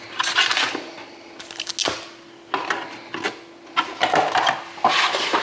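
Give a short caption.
Upper Deck Series 1 hockey card packs in shiny wrappers crinkling and rustling in irregular bursts as they are pulled from the cardboard box and stacked, with sharp clicks and taps as packs are set down on the table.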